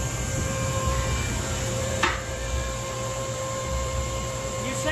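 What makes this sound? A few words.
hum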